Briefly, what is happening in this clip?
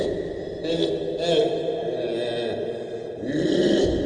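A low, chant-like vocal with wavering, gliding pitch and no steady beat.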